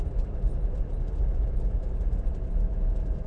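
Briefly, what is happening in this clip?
Land Rover Defender 90's diesel engine and tyres at a steady cruise on a paved road: an even, low rumble with road noise.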